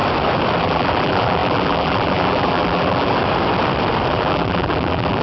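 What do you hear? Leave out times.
Open-cockpit biplane in flight: a steady, loud rush of slipstream over the microphone mixed with the engine's drone, unchanging throughout.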